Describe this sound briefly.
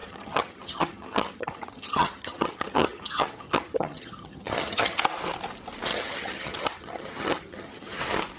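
Ice crunching close to the microphone.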